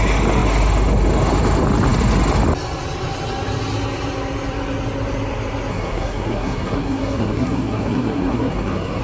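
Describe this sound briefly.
John Deere 6120M tractor's diesel engine running steadily under way, heard from inside the cab as a low drone with a faint steady hum.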